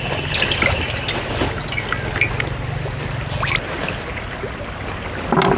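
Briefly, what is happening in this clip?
Water splashing and trickling as vegetables are rinsed and handled in a wok, with scattered clicks and knocks.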